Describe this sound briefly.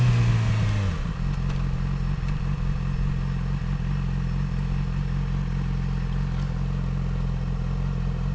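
Yamaha R6 inline-four engine dropping in pitch as the bike slows, with wind rushing over the microphone.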